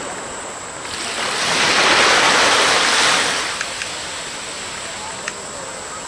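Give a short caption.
Small waves breaking and washing up the beach.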